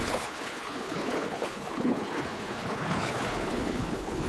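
Steady, low seaside ambience of waves washing against the shore, with some wind.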